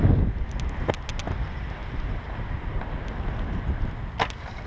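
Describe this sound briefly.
Aggressive inline skate wheels rolling over rough concrete: a steady low rumble with wind buffeting the microphone.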